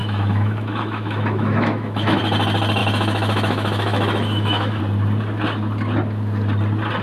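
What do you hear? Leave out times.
Hydraulic rock breaker on an excavator hammering rapidly on stone, over the steady running of the excavators' diesel engines, with a few sharper knocks of rock.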